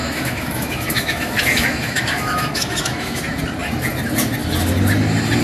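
Red-vented bulbuls feeding on a corrugated tin roof: faint scattered chirps and light taps from the birds. A low steady hum comes in near the end.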